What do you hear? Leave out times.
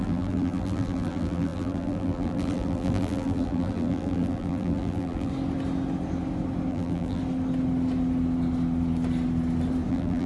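A bus's engine and road noise heard from inside the passenger cabin.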